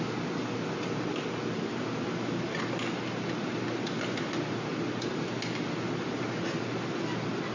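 Steady mechanical hum of room machinery, with a scattered series of light metallic clicks as parts of an oil burner's nozzle and electrode assembly are handled.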